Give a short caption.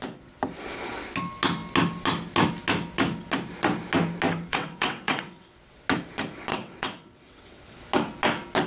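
A small hammer tapping copper jaw covers into shape over the steel jaws of a three-jaw lathe chuck.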